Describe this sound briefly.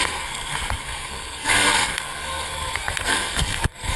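Dirt bike engine revving up and down as it is ridden along a trail, its pitch repeatedly rising and falling, with a few sharp knocks from the bike over the bumps.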